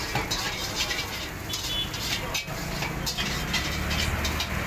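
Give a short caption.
Metal spatula scraping and clanking rapidly and irregularly against a steel wok as noodles are stir-fried, over sizzling and a steady low rush from the high gas burner flame.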